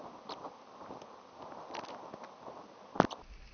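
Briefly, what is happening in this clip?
Kayak paddle strokes on fast floodwater: irregular splashes and sharp knocks over a steady rush of water, with low wind rumble on the microphone at times.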